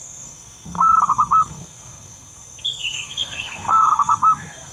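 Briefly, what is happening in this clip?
Zebra dove (perkutut) calling.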